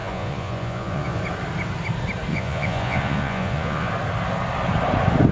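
Wind rumbling on the microphone, growing louder near the end. About a second in, a bird gives a run of about eight short, evenly spaced high call notes, about four a second.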